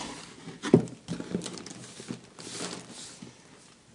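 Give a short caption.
Handling noises: scattered knocks, taps and rustles as a cardboard Lego set box and its bagged pieces are moved around.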